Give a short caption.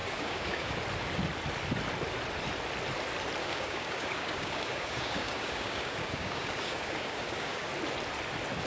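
Shallow stream rushing steadily over rocks and stones, with occasional low rumbles underneath.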